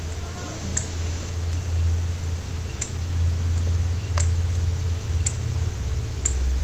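Badi (sun-dried lentil dumplings) frying in oil in a steel kadai and being turned with a steel spatula: faint, scattered sharp clicks, about one a second, over a low steady hum.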